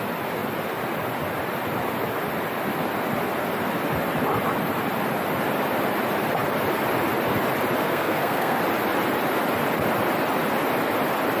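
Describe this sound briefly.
Steady rush of a waterfall and its rocky stream, growing gradually louder as it is approached.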